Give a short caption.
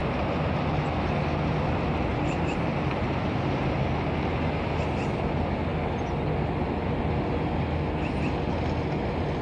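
Steady low rumble of traffic, with a faint engine hum running under it.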